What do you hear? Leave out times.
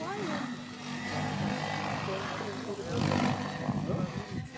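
Electric Henseleit TDR radio-controlled helicopter flying 3D aerobatics.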